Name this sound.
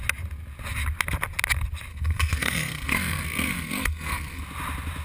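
dirt bike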